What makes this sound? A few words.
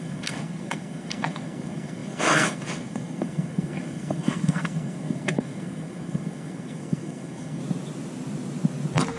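air rifle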